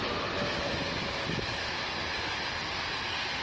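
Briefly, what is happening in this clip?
Express passenger train hauled by a PKP EP09 electric locomotive running through the station at speed.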